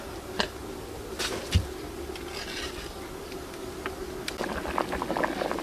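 Long metal ladle stirring a large metal pot of boiling vegetable dessert: scattered knocks and clinks of the ladle against the pot, getting busier over the last couple of seconds, over a steady low rumble of the boil.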